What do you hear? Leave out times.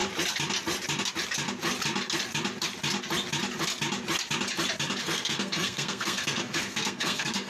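Old desi Ruston-type stationary diesel engine running steadily, its large flywheel turning a flat drive belt, with a rapid, even clatter.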